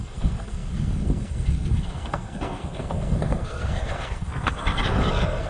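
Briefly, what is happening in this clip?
Skateboard wheels rolling on a concrete skatepark surface, with a few sharp clacks.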